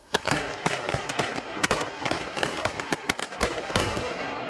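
A Spanish traca, a long firecracker chain, going off: a sharp first bang about a third of a second in, then a loud, rapid, unbroken string of bangs and crackle for about four seconds, dying down near the end.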